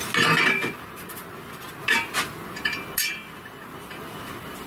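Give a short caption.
Steel parts clinking together as a steel mounting plate is set onto a steel frame and hex nuts are laid on it.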